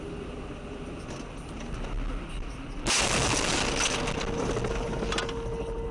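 Car collision heard through a dashcam: steady road and engine noise, then a sudden loud crash of impact a little past halfway that dies away over about a second with scattered clicks. A steady tone sets in just after the crash.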